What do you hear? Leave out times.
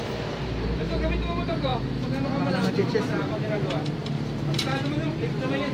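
Indistinct talk from people in the room over a steady low hum.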